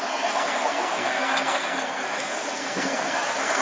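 City bus pulling away from the stop, its engine running under acceleration with a steady low hum beneath road noise.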